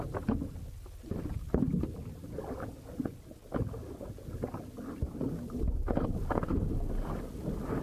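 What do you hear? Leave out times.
Water splashing and slapping against the nose of an inflatable stand-up paddle board as it is paddled through wind chop.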